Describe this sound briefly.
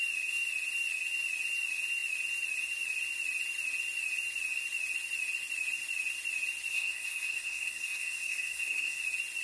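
A security smoke (fog) system set off: its alarm sounder gives a loud, high-pitched warbling tone over the steady hiss of the smoke generator discharging. Both start suddenly.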